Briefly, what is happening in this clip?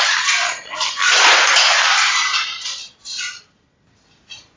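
Karappan handloom being worked by hand.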